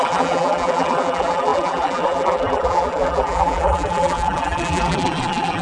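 Electric passenger trains passing at speed: a Class 350 electric multiple unit, then a Class 390 Pendolino. A steady loud rush of wheels on rail with a steady high hum over it, shifting slightly about two-thirds of the way through.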